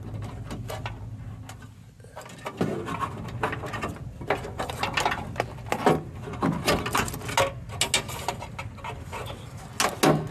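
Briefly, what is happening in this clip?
Irregular clicks, taps and rattles of a desktop computer case being taken apart by hand: a screwdriver on the power-supply screws.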